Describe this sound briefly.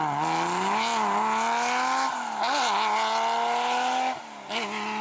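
Rally cars driven hard past the spectator, one after another, engine notes rising and falling through the gear changes.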